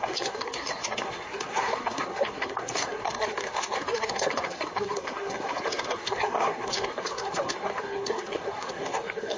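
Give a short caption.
Close-miked chewing and lip smacks, with wet squelches of fingers mixing rice and curry, as many short clicks over a steady hum.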